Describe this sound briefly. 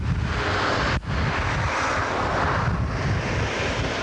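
Wind blowing on the camcorder microphone: a steady rush with low buffeting.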